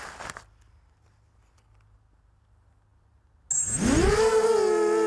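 Quadcopter's four Emax MT1806 brushless motors with Gemfan 5030 propellers spinning up suddenly near the end, rising sharply in pitch and then holding a loud, steady hum made of several tones that waver against each other. Before that there is a brief crackling rustle, then quiet.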